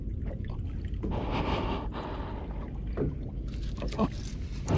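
Steady wind and water noise on a small boat, with a few short breathy gasps from the angler in the last two seconds as he works a heavily bent rod.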